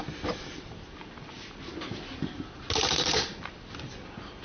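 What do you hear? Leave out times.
Solenoids of a small handmade, computer-controlled loom firing as a weave step is run.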